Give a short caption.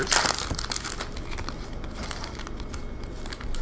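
A hand-held stack of hockey trading cards being flipped through, card after card sliding off the stack and flicked over in quick, irregular swishes with a papery crinkle.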